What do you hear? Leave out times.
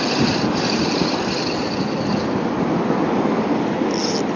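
Spinning reel being cranked on a lure retrieve.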